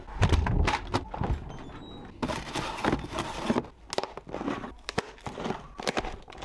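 A quick run of clicks, knocks and rustles from handling things: a front door's lever handle and lock worked, then food packaging pulled from a fridge or freezer, and a microwave being loaded.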